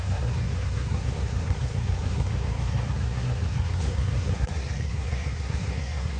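Diesel engine of a bulldozer or dump truck running steadily with a deep, even firing pulse, its level dropping slightly about four and a half seconds in.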